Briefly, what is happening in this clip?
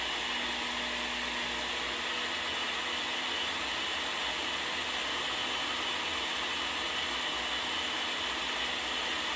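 A few short knocks as ice is tipped into a countertop blender jar.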